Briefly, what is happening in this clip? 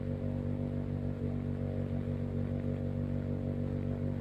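Side-by-side UTV engine running loud and steady at nearly constant revs, its tires spinning and throwing mud while the machine sits stuck in the mud pit.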